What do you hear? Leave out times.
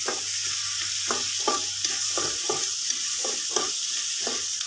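Butter, onion and garlic sizzling in a wok with a steady frying hiss.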